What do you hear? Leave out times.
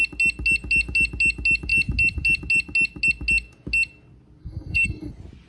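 Hyperion EOS 0606i hobby battery charger beeping at each key press while being set to discharge NiCd cells.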